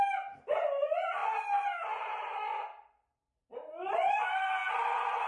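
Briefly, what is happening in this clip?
Husky howling.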